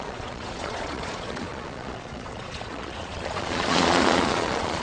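Ocean surf breaking against a rocky shore. The rushing builds to a loud crashing wave about four seconds in, then fades.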